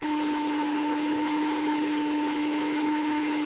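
Blendtec high-power blender motor, which has a 3-horsepower rating, running at full speed. It makes a loud, steady whine that starts abruptly just after the start and cuts off sharply about half a second before the end.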